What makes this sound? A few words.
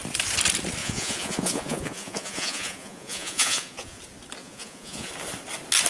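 snow crunching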